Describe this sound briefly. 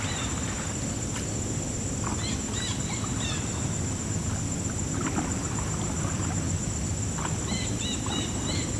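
Lakeshore ambience: a constant high insect buzz and a low wind rumble.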